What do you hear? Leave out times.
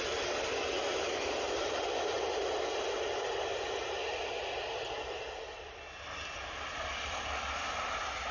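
A train passing.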